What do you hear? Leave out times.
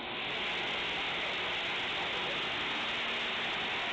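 TOWA automatic production machine running.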